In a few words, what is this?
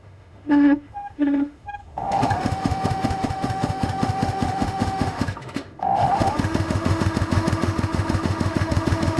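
petrol engine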